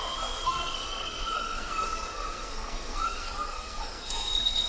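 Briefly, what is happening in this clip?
Rainforest birds calling over a steady hiss of insects.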